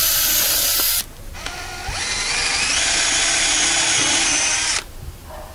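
Cordless drill boring starter holes through a pine board with a twist bit, in two steady runs. The first run stops about a second in. The second starts about two seconds in, its whine stepping up in pitch a second later, and stops about five seconds in.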